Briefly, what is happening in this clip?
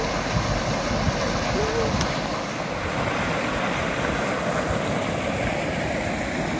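Creek water rushing over a small cascade on granite rock, a steady rush.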